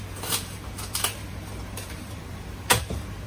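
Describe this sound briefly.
Kitchen clatter.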